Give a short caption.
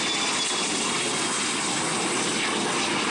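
Twin-engine business jet taking off at full power.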